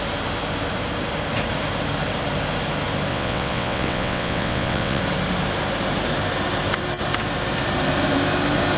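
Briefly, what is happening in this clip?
Euskotren series 200 electric multiple-unit train moving past along the platform: a steady running hum of traction motors and wheels on the rails.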